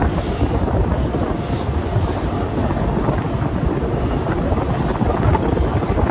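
A passenger train running at speed, heard from outside the coach side: a steady rush and rumble of wheels on rail and wind, with a thin high whine that fades about five seconds in.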